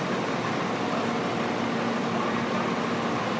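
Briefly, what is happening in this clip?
Diesel pickup truck engine idling steadily, a constant drone with no revving.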